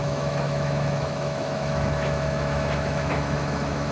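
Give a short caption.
Diesel power pack of a 16-axle self-propelled modular transporter running steadily as the transporter creeps forward carrying a 220-tonne heat-recovery steam generator module. There is a constant engine drone that swells and eases slightly, with a steady higher whine above it.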